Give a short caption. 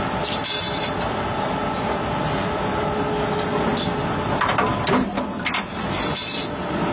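A J23 40-ton mechanical power press running with a steady hum, broken by irregular sharp metallic clanks and clinks as stamped steel duct-corner pieces are handled and knocked together.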